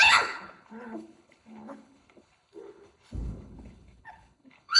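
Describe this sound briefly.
Three-week-old Labradoodle puppies yipping and whining at play, in bursts of high calls that slide up and down in pitch.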